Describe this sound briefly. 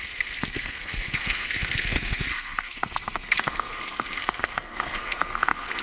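Mountain bike riding fast down a dirt trail: tyres rolling over the ground, with the chain and bike parts rattling in many quick clicks and knocks over the bumps.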